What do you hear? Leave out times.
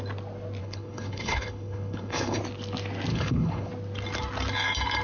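Raw langoustine shell being broken apart by hand over a ceramic plate.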